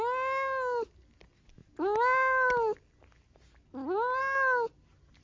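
Cat meowing: three drawn-out meows, each about a second long and about two seconds apart.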